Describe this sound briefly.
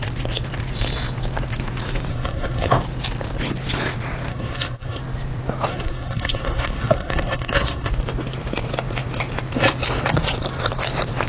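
Close-miked eating by hand: chewing, wet mouth smacks and finger-sucking, with scattered sharp crackles and rustles, over a steady low hum.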